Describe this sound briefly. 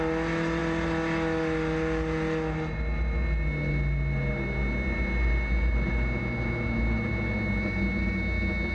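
Chevrolet Cavalier street stock race car's engine heard from inside the cockpit, running at high revs.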